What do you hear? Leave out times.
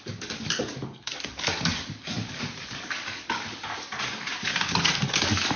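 A dog's claws and paws clicking and tapping on hardwood stairs as it comes down, an irregular clatter of many small knocks.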